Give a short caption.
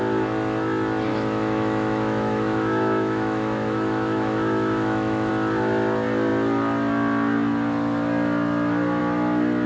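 Polaris RZR Pro R 2.0-litre four-cylinder engine, breathing through an EVO header and muffler, pulled under load on an engine dyno in a full-throttle power sweep.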